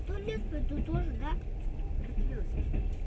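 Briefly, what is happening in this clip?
Steady low rumble of a passenger train running along the track, heard from inside the carriage, with voices talking now and then.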